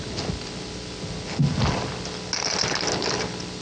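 A hooked bass thrashing at the surface beside a boat and being swung aboard on a crankbait: a low thump about one and a half seconds in, then a short burst of splashing and rattling clicks.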